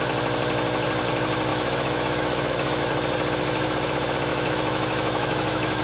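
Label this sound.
generator engine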